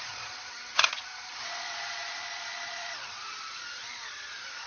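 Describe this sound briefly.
Small electric motors of a radio-controlled Lego Technic excavator whining as the arm and bucket are worked, starting and stopping, with scattered plastic clicks.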